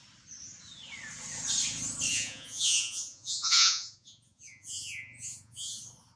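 Newborn long-tailed macaque crying: a run of high, shrill squeals, each falling in pitch. The calls are loudest in the first few seconds, then come shorter and weaker.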